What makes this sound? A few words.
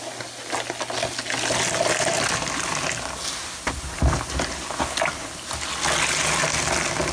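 sponge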